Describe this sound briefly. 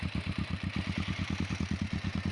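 Kawasaki EN500's parallel-twin engine idling steadily, its exhaust beat an even, fast train of pulses.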